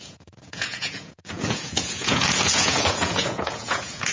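Sheets of a folded paper booklet rustling and crinkling as they are handled and flipped over, loudest around the middle.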